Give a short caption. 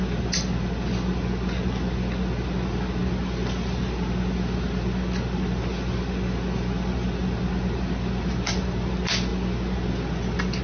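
Steady mechanical hum of a running fan or similar room appliance, low and even with a pitched drone.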